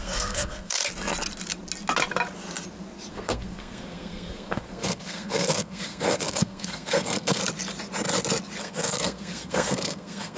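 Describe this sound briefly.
Hatchet chopping and splitting kindling on a wooden chopping block.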